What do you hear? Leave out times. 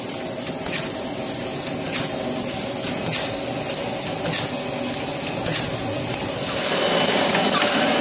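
Pack-Smart PIN mailer card-inserting and labelling machine running.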